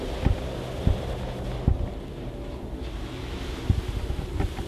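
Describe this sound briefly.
Steady low rumble of a handheld camera's microphone and handling noise while it is carried, with a few soft thumps from footsteps.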